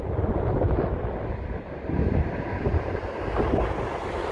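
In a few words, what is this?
wind, jet airliner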